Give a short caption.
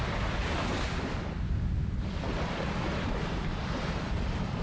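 Wind buffeting the microphone over the wash of small waves breaking on a sandy beach, the noise swelling and easing a couple of times.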